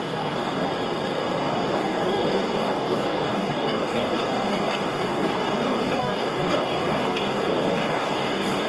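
Model diesel locomotive running slowly along the layout track: a steady rumble of wheels and motor, with a few light clicks near the end.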